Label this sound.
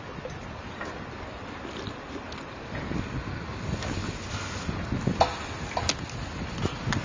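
wind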